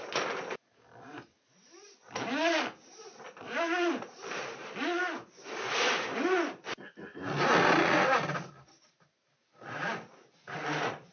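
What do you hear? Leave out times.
Electrical conduit tubing rubbing and scraping against wood as it is worked into place.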